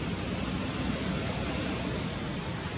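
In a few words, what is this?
traffic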